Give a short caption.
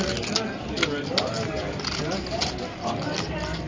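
Background voices of players talking around a poker table, with frequent short sharp clicks of poker chips being handled and stacked.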